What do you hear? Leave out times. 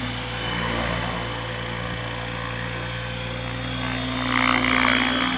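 Align T-Rex 700 radio-controlled helicopter hovering and lifting off, its spinning rotor and drivetrain giving a steady hum and whine.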